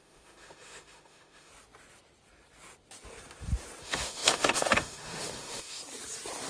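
Cord being pulled and knotted around peeled wooden poles: faint rubbing at first, then from about three seconds in a stretch of louder rustling and scraping with a few light knocks of wood.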